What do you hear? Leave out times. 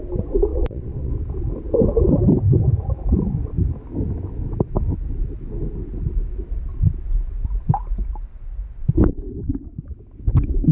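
Muffled underwater sound of a snorkeler moving in pond water: low rumbling and gurgling, with a few sharp knocks.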